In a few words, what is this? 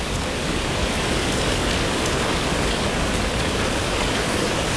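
rain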